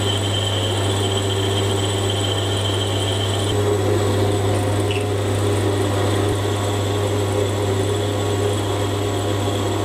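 Sieg C3 mini metal lathe running steadily while a carbide DCMT insert turns down a 12L14 steel shank, with a constant motor hum and the sound of the cut. A high tone in the cut drops out about three and a half seconds in.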